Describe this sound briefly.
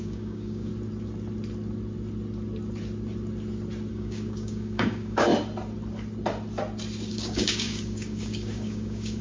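A pot of conch stew boiling over a steady low electrical hum.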